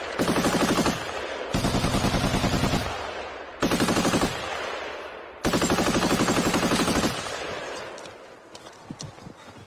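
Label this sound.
machine gun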